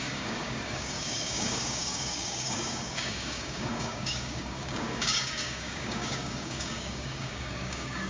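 Machinery of an automated tube-bending and cutting line running, with a steady low motor hum. A hiss starts about half a second in and lasts about two seconds, and a short, sharp burst of noise comes about halfway through.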